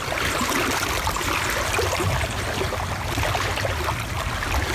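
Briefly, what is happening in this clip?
Small lake waves lapping against a log and rocks in shallow water: a steady run of little gurgles and splashes, with a low steady rumble underneath.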